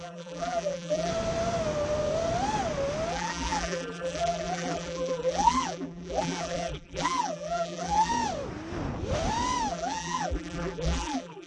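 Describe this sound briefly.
Racing quadcopter's brushless motors and propellers whining, heard from a camera on board the drone. The pitch rises and falls constantly with the throttle.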